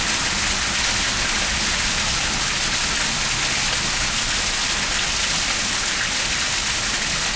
Rain coming down from roof
Recorded from a window of a farmhouse. You hear the heavy rain coming down in the garden, water dripping from the roof.
Recorded in Gasel, Switzerland.